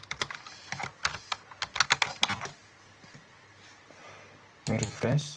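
Computer keyboard typing, a quick run of key clicks for about three seconds. A short burst of voice comes near the end and is the loudest sound.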